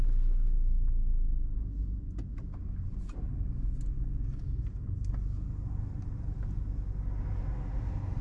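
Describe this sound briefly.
Toyota Innova Venturer 2.0 on the move.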